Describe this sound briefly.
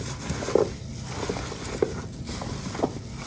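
A plastic-gloved hand tossing raw chicken pieces and sliced vegetables in a stainless steel bowl: irregular soft squelches and rustles of the glove and food, with a few light knocks against the bowl.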